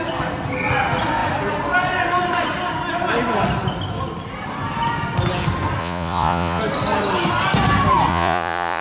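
Volleyball being hit back and forth in a large, echoing sports hall: sharp thuds of the ball being struck, the loudest about seven and a half seconds in, over a mix of players' calls and onlookers' voices.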